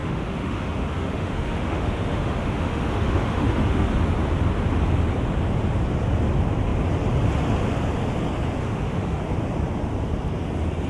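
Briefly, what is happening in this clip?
Ocean surf breaking on the beach.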